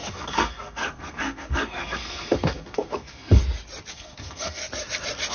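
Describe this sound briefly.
Hacksaw blade cutting through a metal carpet-kicker part.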